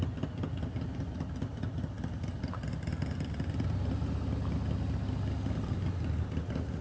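Harley-Davidson Road Glide's V-twin engine running at low speed, a steady low rumble of closely spaced firing pulses through an aftermarket TBR exhaust.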